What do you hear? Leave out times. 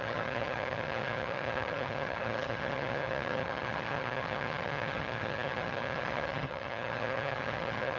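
Freight train's diesel locomotives and wheels running at track speed, heard from inside a car pacing alongside, blended with steady road and wind noise.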